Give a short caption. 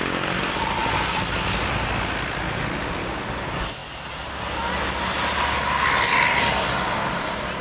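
Tour coaches and motorcycles passing on a road: a steady low engine rumble over traffic noise.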